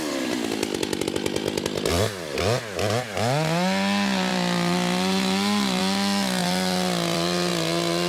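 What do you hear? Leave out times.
Large Stihl two-stroke chainsaw of about 91 cc cutting into lake ice.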